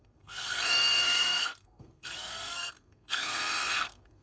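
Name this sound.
impact driver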